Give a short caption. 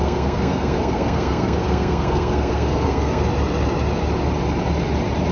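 Massey Ferguson 241 tractor's diesel engine running steadily.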